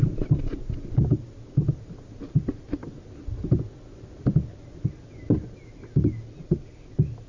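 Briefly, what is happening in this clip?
Barn owl nestlings moving about in a wooden nest box: irregular dull thumps and knocks of feet and bodies against the floor and walls.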